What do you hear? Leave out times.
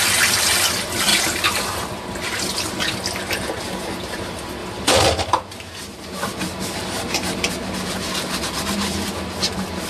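Dishes washed by hand in a stainless steel sink: the tap runs in spells over the cups and plates, with clinks and a few sharp knocks of ceramic and cutlery against each other and the sink.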